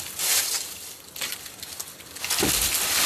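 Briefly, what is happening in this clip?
Dry sticks and branches crackling, snapping and scraping as they are pulled out of an old stick shelter.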